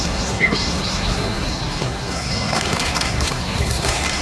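Steady low background noise with a few faint, high bird chirps.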